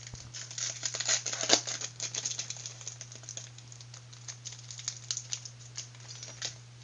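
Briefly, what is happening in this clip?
Panini Mosaic trading-card packs being torn open and handled.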